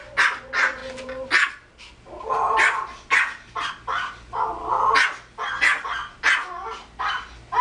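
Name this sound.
dog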